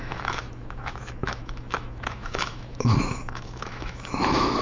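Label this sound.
zipper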